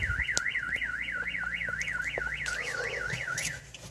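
Aftermarket car alarm siren warbling, its pitch rising and falling about four times a second, set off by the shock sensor after a knock on the dashboard. It cuts off shortly before the end.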